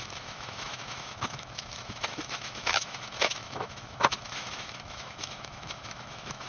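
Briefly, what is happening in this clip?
Bouquet wrapping paper crinkling and crackling as a florist handles and folds the sheets around a bouquet.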